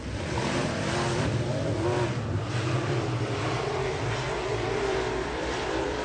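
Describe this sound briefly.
A field of dirt-track race cars running in a heat race.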